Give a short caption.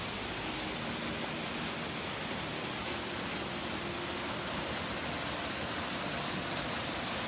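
Rushing water of a small woodland waterfall cascading down a rocky gully: a steady, loud hiss.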